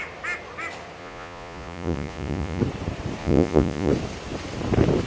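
A duck quacking three times in quick succession at the start. From about two seconds in, a louder, irregular low rumbling takes over.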